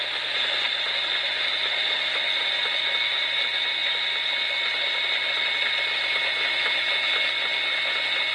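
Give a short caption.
Handheld rotary tool used as a die grinder, running at high speed with a steady high whine, over the running of a lathe spinning a rubber workpiece against the bit.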